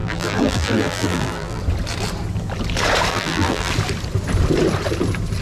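Boat at sea: wind buffeting the microphone and water rushing, over a steady low hum, with louder gusts about half a second in and again about two and a half seconds in.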